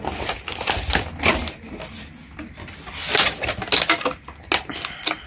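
LOL Surprise toy packaging being handled by hand: scattered light clicks and rustles, with a cluster of sharper crackles about three to four seconds in.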